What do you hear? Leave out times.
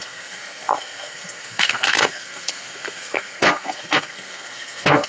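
Tarot deck being shuffled by hand: about ten sharp snaps and slaps of the cards at uneven intervals.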